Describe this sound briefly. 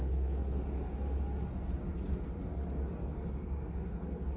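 Volvo B7R bus's diesel engine and drivetrain heard from inside the cabin while under way, a deep steady rumble with road noise.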